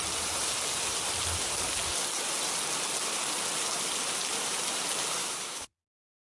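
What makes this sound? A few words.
rain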